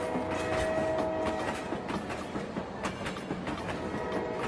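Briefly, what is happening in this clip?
Battery-powered toy steam locomotive running along plastic track: a steady mechanical whirr of its small motor and gears with rapid fine clicking from the wheels on the track.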